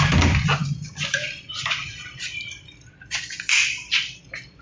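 A door being unlocked and opened by hand: scattered short clicks and rustles, with one louder scrape a little after halfway.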